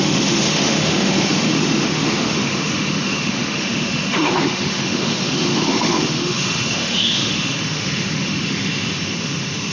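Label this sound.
engine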